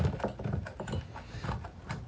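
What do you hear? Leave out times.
Irregular light clicks and knocks of metal against plastic as a semi-automatic washing machine's electric motor, its four mounting screws just removed, is handled and worked loose from its mount.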